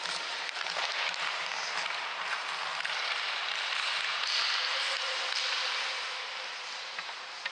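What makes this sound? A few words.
ice skates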